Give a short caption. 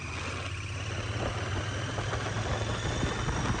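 Royal Enfield Interceptor 650's stock parallel-twin engine running steadily on the move.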